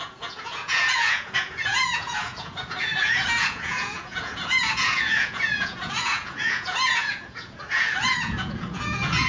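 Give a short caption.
A flock of red junglefowl clucking and calling as they feed, many short overlapping calls going on without a break.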